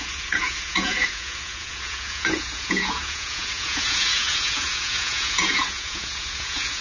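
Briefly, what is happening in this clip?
Tomato, onion and chopped coriander sizzling in hot oil in a frying pan on a gas stove, with a steady hiss.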